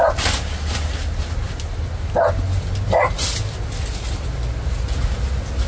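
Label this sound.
dog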